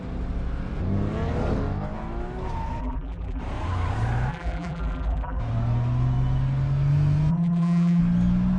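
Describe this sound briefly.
Sports car engines revving hard as the cars race past.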